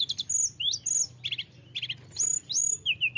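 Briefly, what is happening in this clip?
Male hill blue flycatcher singing in full voice: rapid, high, varied warbling phrases broken by short pauses.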